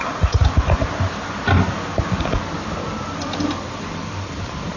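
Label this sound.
clicks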